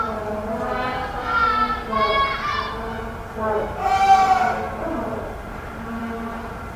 Stationsbuurt, Den Haag, Netherlands - Football Shouts
Vuvuzelas, shouts, screams and fireworks after Holland-Uruguay
4 June, 20:10